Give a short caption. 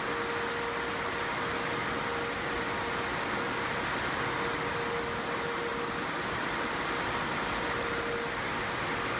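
Tunnel car wash equipment running: spinning foam side brushes and a cloth mitter curtain scrubbing a soapy car amid water spray, a steady loud wash noise. A steady mechanical whine runs through it, swelling and fading in strength.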